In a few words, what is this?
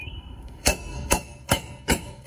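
hammer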